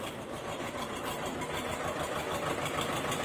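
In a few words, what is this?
tractor engine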